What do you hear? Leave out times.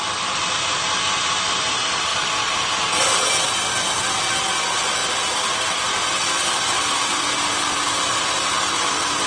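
Band saw running and cutting a pine cant fed on a log carriage: a steady, hissing sawing sound.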